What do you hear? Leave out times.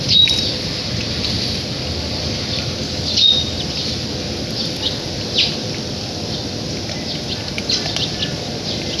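Two cats crunching dry kibble, heard as many short ticks throughout.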